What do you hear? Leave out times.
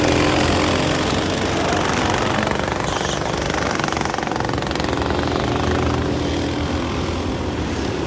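Several go-kart engines running as the karts race around the circuit, their pitch rising and falling as they accelerate and slow through the corners.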